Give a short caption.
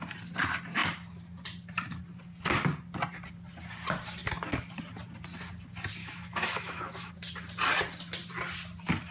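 Handling noise from a cardboard box.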